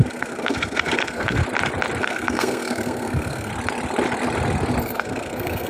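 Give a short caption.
Mountain bike riding over dirt singletrack: tyres crunching on loose dirt, with many sharp clicks and rattles from the bike over bumps.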